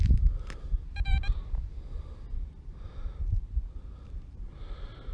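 Metal detector giving one short warbling beep about a second in as soil is passed over its search coil, the signal of a metal target in the clod, which turns out to be a scrap of aluminium. Around it, rustling and knocking of soil and grass being broken apart by hand.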